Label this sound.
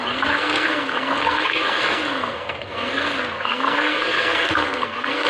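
hand mixer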